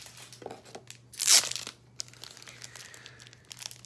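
Foil wrapper of a Topps Chrome trading-card pack crinkling and being torn open, with one loud rip about one and a half seconds in and lighter crackling around it.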